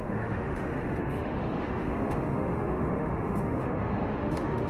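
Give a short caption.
Steady roar of the Yellowstone River's Lower Falls, a continuous rush of falling water.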